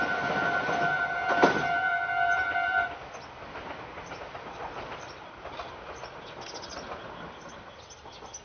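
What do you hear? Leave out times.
Japanese level-crossing warning bell ringing its steady 'kan-kan' while a Meitetsu train runs over the crossing, its wheels clacking over the rail joints.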